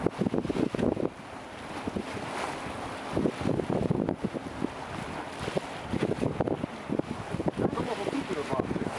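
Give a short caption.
Wind buffeting the microphone on a sailing yacht under way, gusting unevenly, with water rushing and splashing along the hull.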